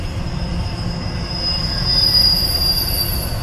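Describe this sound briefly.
A double-stack intermodal freight train rolling past: a steady low rumble of wheels on rail.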